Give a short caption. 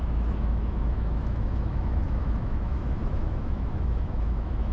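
DAF XF 480 truck's PACCAR MX-13 straight-six diesel running while driving, together with tyre and road noise: a steady low rumble that does not change.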